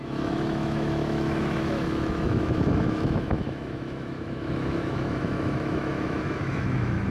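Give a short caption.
Motor scooter engine running steadily at riding speed.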